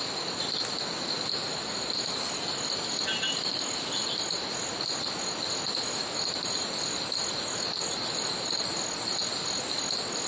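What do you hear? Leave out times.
Rainforest insect chorus: a steady, pulsing high-pitched trill that runs throughout, over a steady low rushing background.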